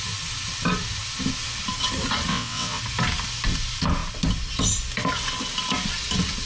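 Chopped onions, garlic and frozen diced peppers sizzling in oil in a pot while a wooden spoon stirs and scrapes through them, knocking irregularly against the pot, with a few louder knocks around the middle. The vegetables are sweating, the frozen peppers thawing in with the onions.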